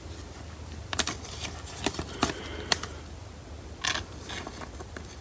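Thin plastic trading-card sleeve crinkling and clicking as it is handled in nitrile-gloved hands and a card is slid into it, with a few sharp crackles between about one and four seconds in.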